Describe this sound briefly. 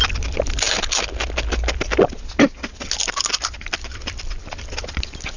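Close-miked crunching and chewing of panipuri: crisp fried puri shells cracking in the mouth as they are bitten, as a run of many sharp crackles with wet mouth sounds.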